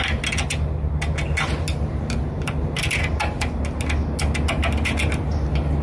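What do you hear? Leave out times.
A steel pick scratching around the edges of a steel cam tab gusset held against the frame's control arm mount, scribing its outline: irregular short scrapes and clicks in clusters.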